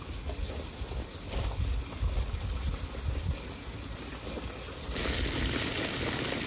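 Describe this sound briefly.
Piroshki frying in a pan of hot oil, the oil bubbling and sizzling around the dough.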